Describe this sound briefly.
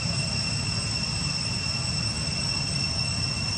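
Steady, high-pitched drone of insects, one unchanging tone with a higher overtone, over a low background rumble.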